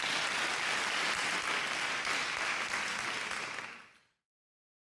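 Applause, many hands clapping, fading out about four seconds in.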